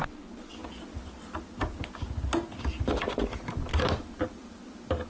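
Scattered plastic clicks and clatter of a GoPro Karma gimbal being twisted and unlatched from the drone's mount, the sharpest click about four seconds in.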